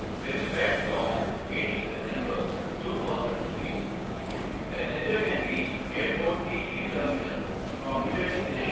Rajiv Chowk, Connaught Place, New Delhi, India - (-33) Rajiv Chowk Metro Station
Rajiv Chowk Metro Station; platform announcements
sound posted by Katarzyna Trzeciak
6 February 2016